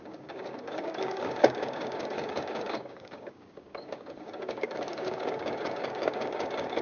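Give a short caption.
Electric domestic sewing machine stitching in stop-start runs: a short burst.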